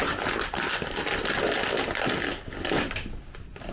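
Plastic Maltesers sweet bag crinkling as a hand rummages inside it for a chocolate. The rustling comes in irregular bursts and dies down for the last half-second or so.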